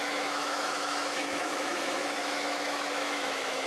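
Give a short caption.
Remington AC9007 2200-watt hair dryer running at its highest fan speed: a loud, steady rush of air with a faint even hum underneath.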